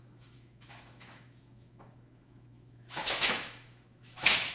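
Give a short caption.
Airsoft gunfire exchange.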